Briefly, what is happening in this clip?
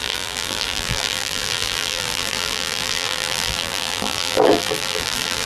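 Freshly added peppers, onion and tomato sizzling steadily in hot oil and chicken fat in a Dutch oven, starting to sweat down.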